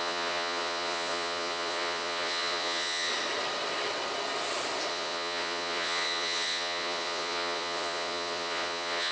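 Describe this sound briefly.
CNC bandsawing centre running while making wooden spoon blanks: a steady mechanical noise.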